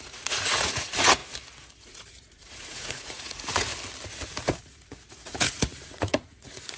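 Bubble-wrap packaging crinkling and rustling in several louder bursts as it is handled and pulled open.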